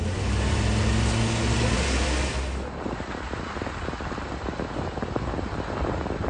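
Jeep Wrangler engine pulling away, its hum rising slightly for the first few seconds. Then a steady rumble of tyres on a snow-covered dirt road with a dense crackle and wind noise, heard from inside the cab.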